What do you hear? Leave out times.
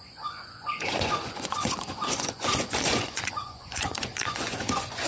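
Tropical forest ambience.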